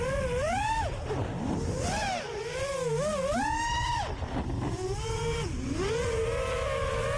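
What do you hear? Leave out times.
FPV quadcopter's electric motors and propellers whining, recorded onboard. The pitch rises and falls constantly with the throttle and cuts out briefly several times, over a steady low rumble.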